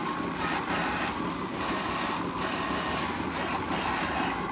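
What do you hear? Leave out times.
Handheld rotary teat-cleaning brush running on a dairy cow's teats, its motor whirring steadily as it sprays and scrubs with water, over the steady machine noise of a milking parlour. A few light clicks and knocks.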